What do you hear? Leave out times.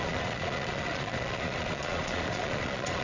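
Kitchen range-hood fan running steadily with a faint high whine, over scattered light pops and crackles from shiitake mushrooms cooking down in a soy glaze in a saucepan.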